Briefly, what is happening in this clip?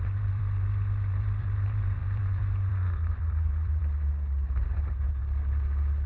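Racing kart's engine running hard through a lap, heard from the onboard camera on the kart.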